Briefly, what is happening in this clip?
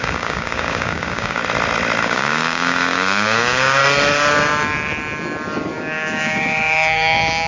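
Radio-controlled model airplane's engine running at low throttle.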